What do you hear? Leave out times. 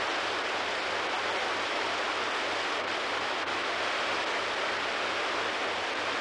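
Steady rush of river water tumbling over rocks at a waterfall, loud and unchanging.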